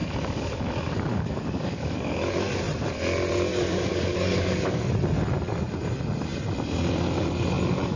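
Honda XR250 Tornado's single-cylinder four-stroke engine running steadily while the bike rides along a dirt track, heard from the handlebars. Wind and road noise are mixed in with it.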